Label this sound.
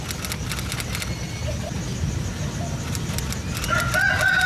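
rooster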